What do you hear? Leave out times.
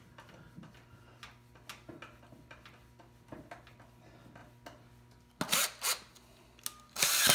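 Makita cordless drill-driver running in short bursts.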